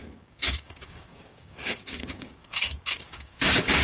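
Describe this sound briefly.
Self-adhesive foam gasket strip being handled, pressed along a panel edge and cut with small spring snips: a series of short dry rustling, tearing and snipping sounds, about six in all.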